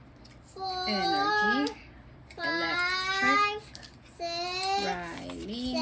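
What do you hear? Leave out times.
A young child singing wordlessly, in a series of long held high notes with short breaks between them.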